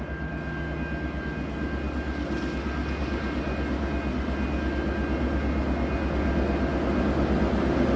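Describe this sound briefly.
Diesel-hauled grain train approaching and passing.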